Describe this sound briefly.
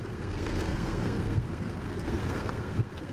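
Heavy rain on a moving car, with tyres running through water on a flooded road, heard from inside the car: a loud, steady noise.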